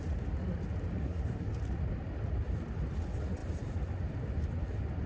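Steady low rumble of car interior noise, heard inside the cabin with the engine running; it holds at an even level throughout.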